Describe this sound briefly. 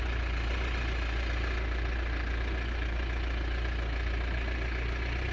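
Loader backhoe's engine running with a low, steady drone.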